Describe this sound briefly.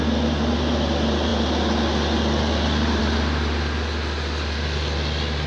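Passenger coaches of an express train rolling past as it pulls out of the station, a steady low rumble throughout.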